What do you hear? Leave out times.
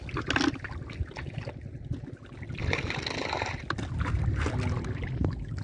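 Hands digging and scooping in shallow muddy water: irregular splashing, sloshing and squelching of wet mud, broken by scattered short knocks and slaps.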